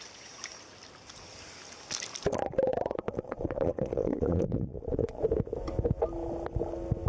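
Camera going under the river water: the airy hiss of the stream gives way, about two seconds in, to the muffled underwater sound of the flow, with many knocks and clicks from handling and gravel. Near the end a steady low hum comes in.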